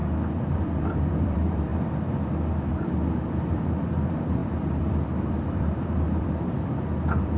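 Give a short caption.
Steady low hum and rumble of running machinery, with a few faint metallic ticks as a small drill bit is worked by hand inside a corroded copper fitting.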